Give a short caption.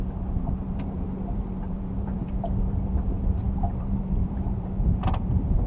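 Fishing boat on a river: a steady hum under a low rumble of water and wind on the microphone.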